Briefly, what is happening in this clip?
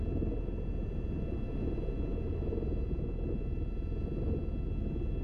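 Helicopter heard from inside the cabin: a steady deep rumble from the rotor and engine, with a steady high whine over it.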